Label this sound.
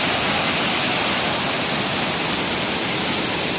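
waterfall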